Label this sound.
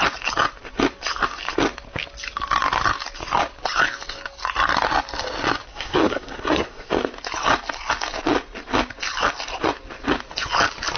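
ice chewing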